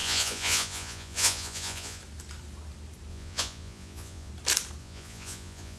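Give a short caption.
Paper takeout bag rustling and crinkling as hands rummage through it, with several sharp crackles of the paper, over a steady low hum.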